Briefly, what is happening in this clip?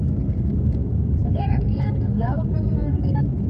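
Steady low rumble of road and engine noise inside a moving car's cabin, with a woman's voice talking over it at times.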